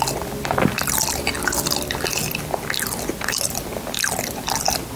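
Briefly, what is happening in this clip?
Close-miked chewing of fruit yanggaeng, bite-sized balls of sweet bean jelly.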